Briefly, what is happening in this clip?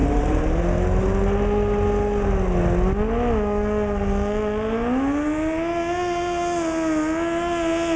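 Farmall tractor engine running hard as it pulls a weight-transfer sled.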